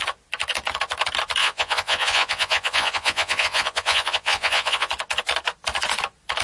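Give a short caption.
Computer keyboard typing.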